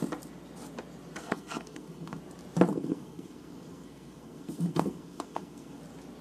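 Scattered light knocks and clicks of handling, the sharpest about two and a half seconds in and another pair around four and a half seconds in, over a low steady hum.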